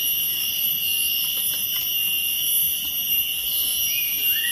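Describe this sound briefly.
Forest insects droning steadily in several high, continuous pitches, with occasional short faint chirps scattered through.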